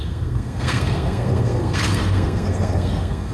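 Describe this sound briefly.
Outdoor ambience.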